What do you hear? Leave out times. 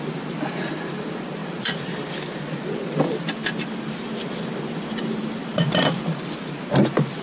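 Scattered sharp metallic clicks and taps from a ratchet on a long extension being worked on a Rover 75 front brake caliper's guide pin bolt.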